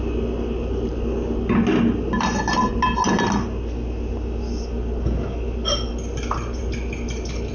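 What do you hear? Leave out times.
Metal utensil clinking and scraping against dishes in several bursts.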